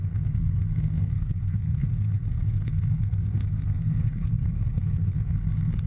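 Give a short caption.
Piper PA-28-161 Warrior III's 160 hp Lycoming O-320 engine and propeller running steadily, heard from inside the cockpit as a constant low drone.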